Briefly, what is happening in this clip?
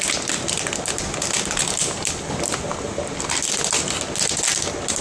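Plastic wrapping crinkling and crackling in irregular handfuls as a block of cheese is unwrapped by hand.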